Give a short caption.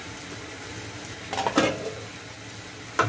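Onion and tomato masala sizzling in oil in a nonstick frying pan while a silicone spatula stirs it, with a few short scrapes and knocks of the spatula on the pan.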